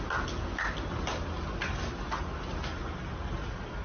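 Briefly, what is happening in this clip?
Footsteps on a hard floor.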